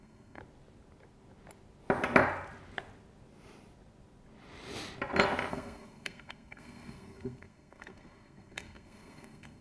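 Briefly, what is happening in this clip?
Keyed drill chuck being tightened with its metal chuck key: small metallic clicks and clinks, with three louder clattering knocks as the drill and key are handled and set down on a wooden workbench.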